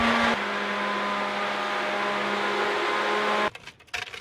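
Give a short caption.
Ship's machinery running steadily.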